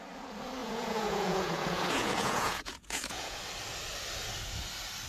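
Plastic stretch wrap being pulled off its roll: a buzzing whine that swells louder, breaks off about two and a half seconds in, then goes on as a steadier hiss while more film unrolls.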